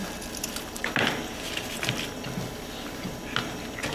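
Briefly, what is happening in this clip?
Two people biting into and chewing chicken wings, quiet mouth sounds with a few sharp wet smacks.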